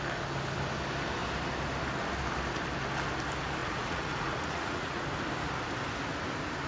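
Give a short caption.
Steady street traffic noise with a low engine hum from vehicles idling at the lowered crossing barriers.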